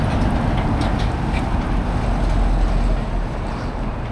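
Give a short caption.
Heavy trucks driving past on the highway.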